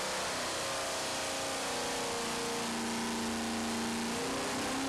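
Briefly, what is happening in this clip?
A 665 cubic inch (10.9 L) big-block Chevy stroker V8, carbureted and naturally aspirated, running on an engine dyno through open four-into-one dyno headers.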